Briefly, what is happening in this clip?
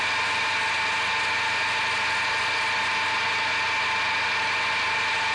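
Metal lathe running with a steady motor hum and gear whine.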